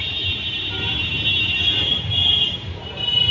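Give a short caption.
CNG auto-rickshaw engine running with a steady low rumble, heard from inside the cabin, while vehicle horns beep several times in the surrounding traffic.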